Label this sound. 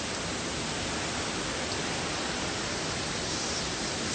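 wind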